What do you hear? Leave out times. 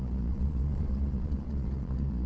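Steady low rumble of airliner cabin noise, the engines and rushing air heard from a passenger seat.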